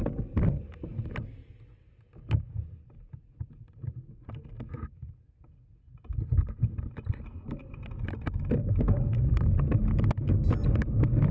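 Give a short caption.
Wind rushing over the microphone as an electric mountain bike rolls down a paved mountain road. It starts with a few knocks and gusts.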